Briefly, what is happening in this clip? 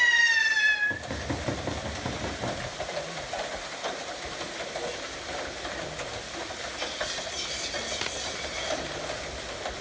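Wooden gearing of a bullock-driven Persian wheel clattering steadily as a pair of bulls drive it round at a run.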